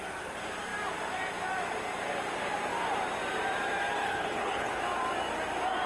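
Hockey arena crowd noise: a steady hubbub of many voices with faint scattered shouts, growing slightly louder.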